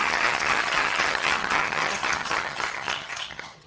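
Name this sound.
applause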